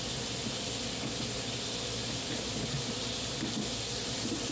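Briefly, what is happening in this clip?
A bottle of barbecue sauce being shaken and worked upside down to get the sauce out.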